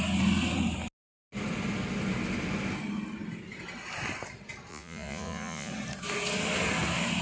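Vehicle engine running, heard from inside the cabin, with a steady low rumble. The sound cuts out completely for a moment about a second in, fades quieter in the middle and swells louder again near the end.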